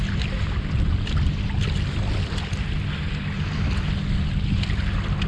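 Wind buffeting the microphone in a steady low rumble, with choppy water washing against the kayak's hull and a few scattered light ticks at irregular moments.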